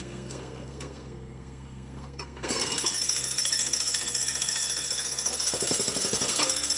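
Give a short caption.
Hydraulic breaker on a John Deere mini excavator hammering concrete with a rapid, steady pounding.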